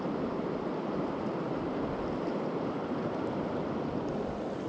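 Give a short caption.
Fast river current rushing steadily around a wading angler's legs.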